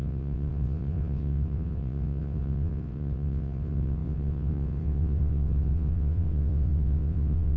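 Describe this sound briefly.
Cabin noise of a V/Line regional diesel passenger train running at speed: a steady low rumble of wheels on track and engine.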